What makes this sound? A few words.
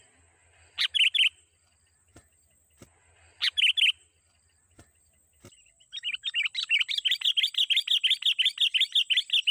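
bulbul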